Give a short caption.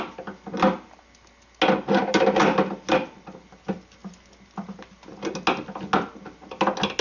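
Metal clicks and clatter as a hydraulic splicing-press head is fitted over two stacked telephone-cable splicing modules. The clicks come in a few short flurries with pauses between.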